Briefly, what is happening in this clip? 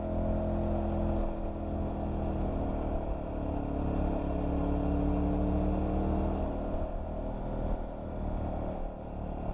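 Motorcycle engine running on the move, its pitch rising and falling with speed changes over a steady low rumble.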